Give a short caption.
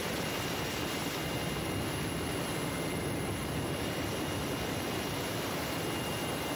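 Helicopter turbine engine and rotor running steadily in flight, a constant loud noise with a high steady whine, heard at the open cabin door.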